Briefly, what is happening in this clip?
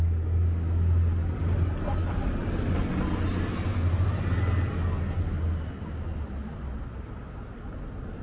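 Road traffic at a city intersection: a low rumble throughout.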